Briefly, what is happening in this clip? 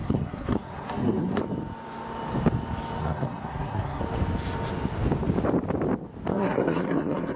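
Fire-truck aerial lift raising its basket.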